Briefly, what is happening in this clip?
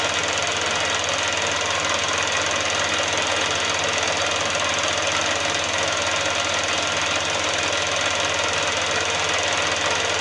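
Milling machine fly cutting the face of a steel block: the spinning single-point cutter and the spindle motor running steadily under cut.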